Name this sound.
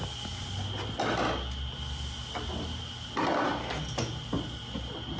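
rowing shell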